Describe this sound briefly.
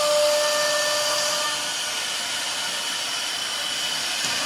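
Woodmaster RT-1325 single-head CNC router's spindle running and cutting a wooden board, over the steady rush of its dust-extraction hose.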